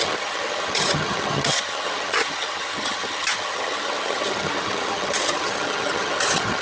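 Stick (arc) welding: short tack welds on a square steel tube, the arc sputtering in brief spells over a steady low hum. Two sharp clicks stand out, about two and a half and three and a half seconds in.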